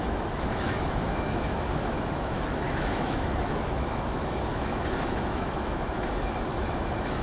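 Steady low rumble of distant city traffic, with a faint thin high squeal held for a couple of seconds midway.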